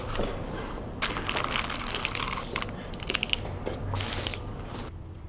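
Close rustling and crinkling right on the microphone, with a louder rubbing hiss about four seconds in; it cuts off suddenly about five seconds in.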